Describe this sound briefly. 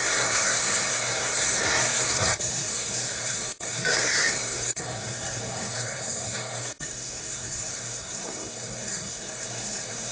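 Food sizzling on a flat-top griddle, with several sharp clicks and scrapes of a metal spatula against the cooking surface as fried rice is turned.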